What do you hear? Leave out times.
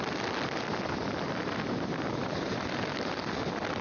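Stormy Baltic Sea surf breaking and washing up a sandy beach, with strong wind blowing across the microphone, in a loud, steady rush of noise.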